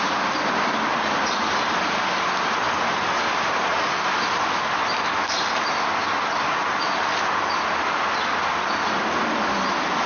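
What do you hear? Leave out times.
Kittens at play: scattered light taps and scuffs of small paws over a steady background hiss.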